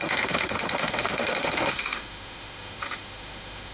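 Wind-up novelty chattering teeth clacking rapidly, about ten clacks a second, then stopping about two seconds in.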